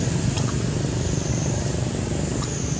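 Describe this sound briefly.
Steady low outdoor rumble.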